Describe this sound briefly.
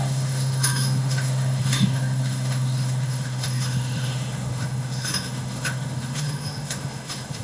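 Team of Belgian draft horses pulling a riding plow: harness and plow metal clinking and rattling with hoofbeats, growing fainter as the team moves away. A steady low hum runs underneath.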